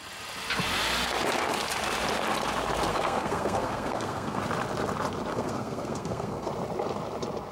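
Second-generation Dacia Duster driving over a loose gravel track: tyres crunching and crackling on the stones over a low engine rumble. It comes in about half a second in and slowly fades as the car moves away.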